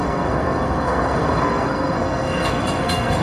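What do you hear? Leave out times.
Diesel freight locomotives running. First, BNSF units pass at close range.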